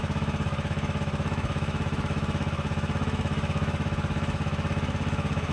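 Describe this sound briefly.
The 7 HP single-cylinder four-stroke petrol engine of a YA-OKE WP30 water pump running just after being started.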